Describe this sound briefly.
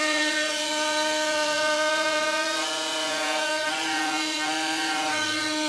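Heyner Cyclonic Power PRO 12 V, 138 W car vacuum cleaner switched on and running steadily, a high motor whine over rushing air, powered from a computer ATX power supply.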